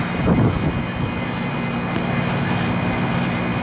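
Rooftop refrigeration condensing unit running, its compressor giving a steady low hum under an even rushing noise.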